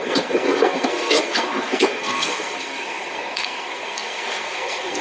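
Light metallic clicks and taps of machined aluminium parts being handled and fitted together by hand: about five in the first two seconds and one more about midway.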